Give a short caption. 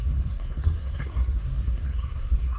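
Outdoor ambience with a steady low rumble and a steady high-pitched hum.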